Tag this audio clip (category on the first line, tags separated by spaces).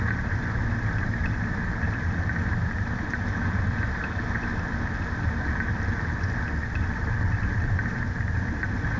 Soundscapes > Nature
field-recording weather-data Dendrophone